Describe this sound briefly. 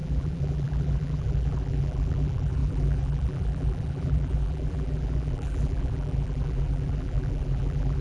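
2005 New Flyer D40LF city bus's Cummins ISL diesel and Allison B400R automatic drivetrain, heard from inside the cabin.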